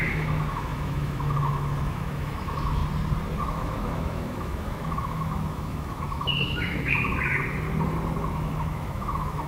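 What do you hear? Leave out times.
Birds calling.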